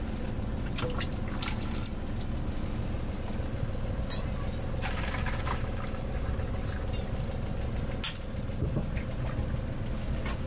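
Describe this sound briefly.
Stainless steel pots, lids, a noodle strainer and a bowl clinking and knocking now and then, in small clusters, as a bowl of ramen is put together, over a steady low mechanical hum with a held tone.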